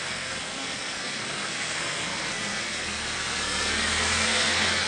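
Steady rushing background noise of a market hall. A low hum swells about three seconds in and fades near the end.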